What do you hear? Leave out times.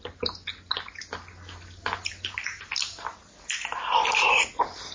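Close-up wet mouth sounds of someone eating soft fruit jelly and pudding: squishy chewing and lip smacks.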